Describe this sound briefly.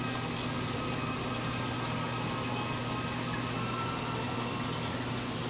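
Aquarium filter pump running steadily, with a constant low hum under the rushing and bubbling of its water return jet.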